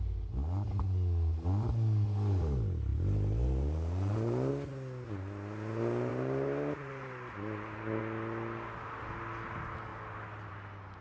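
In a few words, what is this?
car exhaust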